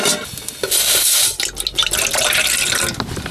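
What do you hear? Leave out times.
Metal clinks, knocks and clatters of a stainless steel camp cooking pot.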